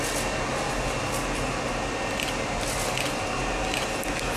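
Steady hum and whir of a stopped Odakyu 7000 series LSE express train's on-board equipment and air conditioning at the platform. A few short high clicks come in the second half.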